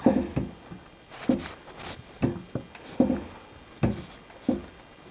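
Fingers patting and pressing a clear silicone stamp down onto a painted wooden drawer front: about a dozen soft taps at uneven spacing, stopping shortly before the end.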